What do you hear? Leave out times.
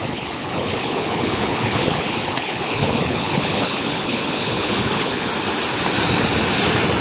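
Sea waves washing in a steady rush onto a rocky, sandy shore.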